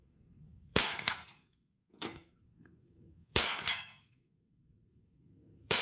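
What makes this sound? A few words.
rifle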